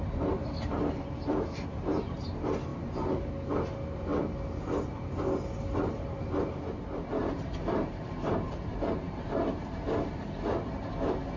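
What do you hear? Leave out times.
Two-roll rubber mixing mill running as rubber compound is worked with white filler powder between its rollers.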